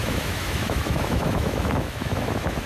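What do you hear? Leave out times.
Wind buffeting the microphone on the open deck of a moving ferry, in uneven gusts, over a low rumble of the vessel and the water.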